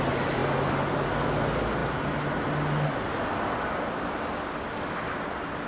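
Steady road and rail traffic noise at a grade crossing, with a low steady hum that cuts off suddenly about three seconds in, after which the noise settles a little quieter.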